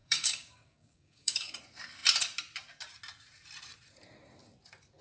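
Thin metal exhaust hanger clamp scraping and clinking against a metal muffler as it is slid around the silencer by hand. A brief clink comes near the start, then a longer run of scrapes and clinks from about one and a half seconds in.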